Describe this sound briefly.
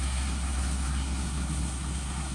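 Diesel engine of a CAT tracked hydraulic excavator running steadily.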